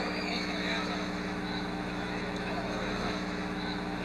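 Steady electrical hum with a constant hiss, typical of an old film or tape recording, with a faint murmur of voices beneath.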